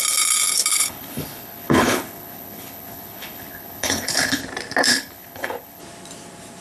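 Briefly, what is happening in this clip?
Kitchen crockery and utensils being handled.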